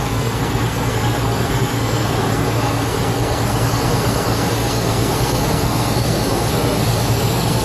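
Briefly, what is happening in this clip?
Tractor engine running steadily under load, heard from inside the cab while it pulls a grain cart: a constant low drone.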